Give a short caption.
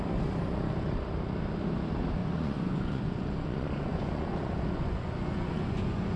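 Steady wind rush and low rumble on the microphone of a camera moving with a bicycle down a rough road.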